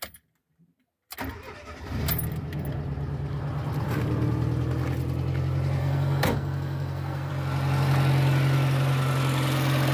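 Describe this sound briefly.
Fiat Cinquecento's petrol engine starting and settling into a steady idle, on its first run after the cooling system was refilled.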